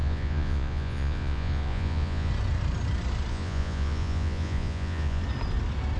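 Steady road traffic: cars driving past on a busy city street, with a heavy low rumble.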